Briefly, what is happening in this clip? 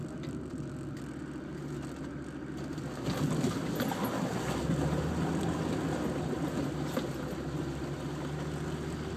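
Land Rover Defender's engine running as it crawls over rough dirt tracks, heard from inside the cab, with scattered clicks and rattles from the body.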